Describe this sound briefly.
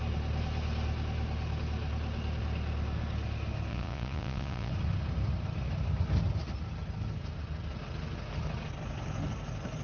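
Jeep engine running at low speed over a rough dirt track, heard from inside the cab as a steady low drone with rattling.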